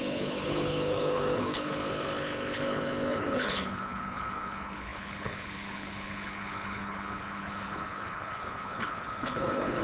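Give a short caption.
Electric paste-grinding mill running steadily with a motor hum and whine.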